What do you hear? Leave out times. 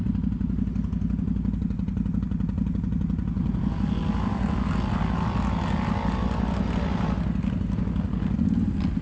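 ATV engine running steadily, heard up close.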